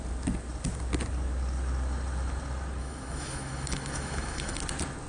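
Computer keyboard keystrokes: a few separate clicks, then a quick cluster near the end, over a low steady hum.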